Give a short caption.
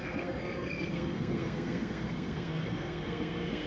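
Elizabeth line Class 345 electric multiple unit moving along the platform: a steady running rumble of wheels on rail with a faint electric motor whine over it.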